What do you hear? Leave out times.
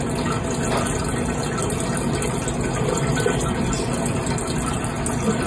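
Microwave oven running: a faint steady hum with fan hiss.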